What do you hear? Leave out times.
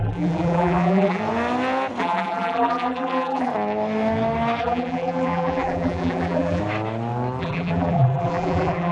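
Honda Civic hatchback race car's engine revving hard, its pitch rising and falling again and again as it accelerates, brakes and shifts through a tight course, with tyres squealing in the corners.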